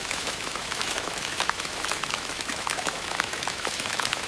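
Steady rain falling on jungle foliage and a tarp shelter: a constant hiss with many sharp, irregular drop hits.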